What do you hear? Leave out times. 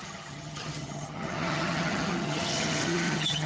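Škoda Fabia RS Rally2's turbocharged 1.6-litre four-cylinder engine at full attack on a gravel stage, its pitch rising and dropping with the throttle and gear changes.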